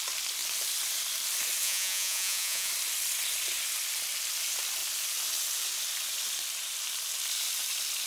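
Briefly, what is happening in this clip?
Chicken thighs and drumsticks searing in a stainless steel pan: a steady sizzle with occasional faint pops and clicks as the pieces are turned with tongs.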